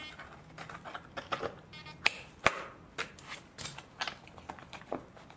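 Scattered sharp clicks and taps of hard plastic and metal, with two brief runs of rapid clicking, as a KST X10 Mini wing servo is handled with hemostats and pressed into its plastic Servorahmen frame.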